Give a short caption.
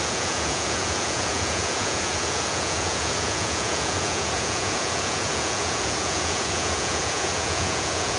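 Waterfall pouring down a steep rock slab into a plunge pool: a steady, unbroken rush of falling water.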